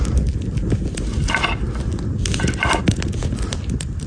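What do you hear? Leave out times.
Campfire of dry grass and kindling burning in a stone ring, crackling and snapping irregularly over a low rush of flame.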